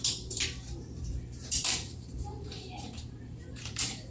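AirPods packaging being handled: paper inserts and plastic wrap crinkling in several short, sharp rustles separated by quiet.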